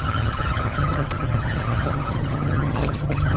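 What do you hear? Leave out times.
Wind buffeting the microphone over water splashing against a kayak hull on choppy sea.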